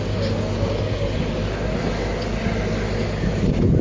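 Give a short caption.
Heavy diesel earthmoving machinery running steadily with a low hum.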